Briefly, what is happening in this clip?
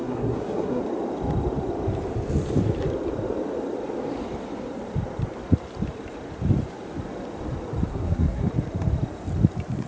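Wind buffeting the microphone outdoors, an uneven, gusty low rumble that rises and falls.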